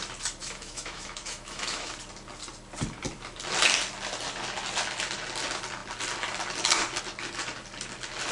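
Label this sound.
plastic bag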